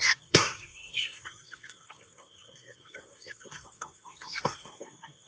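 Short, high chirping bird calls with many faint ticks and taps between them. The loudest sound is a single sharp click just under half a second in, and a second click comes near the end.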